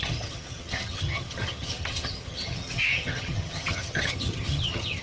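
Two puppies play-fighting, mostly quiet, with one short high-pitched yelp about three seconds in.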